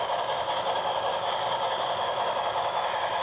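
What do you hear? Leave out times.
HO scale model freight train of refrigerator cars rolling past on the track.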